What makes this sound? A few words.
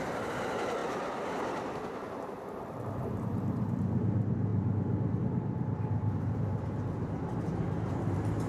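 passenger train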